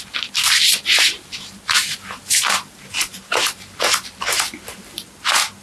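Adidas Predator Accuracy GL Pro Hybrid goalkeeper gloves handled and flexed in the hands: a string of short crunching, rubbing sounds from the latex and knit creasing, about a dozen in all. The loudest come about two and a half seconds in and near the end.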